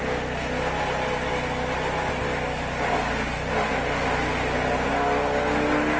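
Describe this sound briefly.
A small engine running steadily, its pitch wavering slightly.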